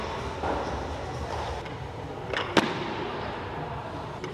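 Two sharp impacts of gym weights in quick succession about two and a half seconds in, over the steady low hum of a large gym hall.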